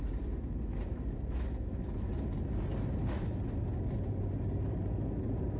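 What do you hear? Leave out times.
Airbus A320's CFM56-5B turbofans on the landing roll, heard inside the cabin.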